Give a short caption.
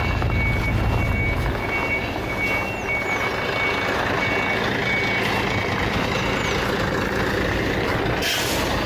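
A truck's reversing alarm beeping at a steady repeated rhythm over the low running of a truck engine.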